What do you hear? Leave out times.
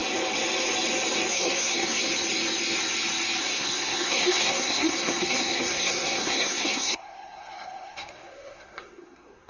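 Wood lathe running with a tool rubbing against the spinning resin-and-banksia-pod blank.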